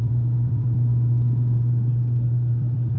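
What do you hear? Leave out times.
Turboprop engines and propellers at takeoff power, heard from inside the passenger cabin: a loud, steady low drone through the takeoff roll and the climb after lift-off.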